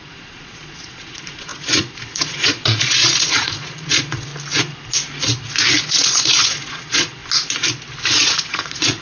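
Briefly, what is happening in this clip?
Sticky green slime with foam beads being kneaded, pressed and stretched by hand, giving irregular crackles and pops.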